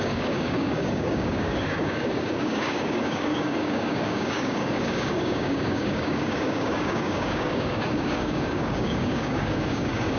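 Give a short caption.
An intermodal freight train's cars rolling past close by: a steady, loud rumble of wheels on rail with repeated clicks over the rail joints and some metallic wheel squeal.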